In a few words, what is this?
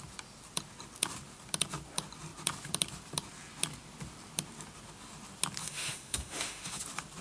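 computer keyboard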